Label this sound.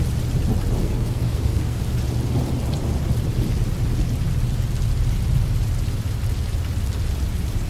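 rain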